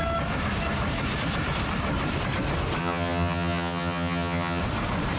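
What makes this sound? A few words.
train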